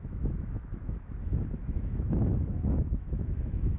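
Wind buffeting the camera microphone in an uneven low rumble, louder for a moment about two and a half seconds in.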